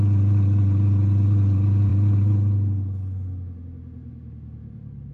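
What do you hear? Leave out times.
Audi R8's 4.2-litre V8 idling after a cold start through an Armytrix aftermarket exhaust with its valves open: a loud, steady idle.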